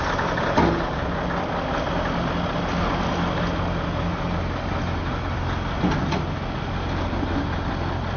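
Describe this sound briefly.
Caterpillar 988 wheel loader's diesel engine running steadily.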